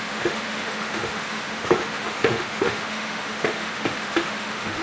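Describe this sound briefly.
A plastic tub of lye solution mixed with cashew pulp, held upside down over a bowl of cooking oil while it drains.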